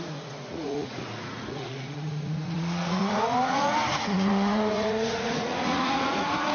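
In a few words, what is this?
race car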